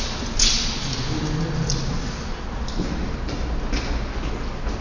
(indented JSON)
{
  "title": "bönen, förderturm, machine hall",
  "description": "inside the former coal mine tower hall - a big metal plate being moved, steps and the sound of a metal measure tape\nsoundmap nrw - social ambiences and topographic field recordings",
  "latitude": "51.59",
  "longitude": "7.75",
  "altitude": "70",
  "timezone": "Europe/Berlin"
}